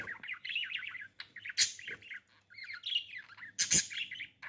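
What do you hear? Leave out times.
Budgerigars chattering in a rapid stream of short chirps and warbles while a pair mates.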